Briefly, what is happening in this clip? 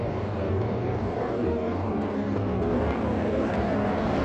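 A pack of Kawasaki Ninja 250 four-stroke racing motorcycles at high revs, many engine notes overlapping and rising and falling as the riders work through a bend.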